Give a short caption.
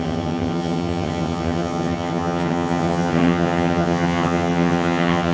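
Boeing 717's Rolls-Royce BR715 jet engines on landing and runway roll-out.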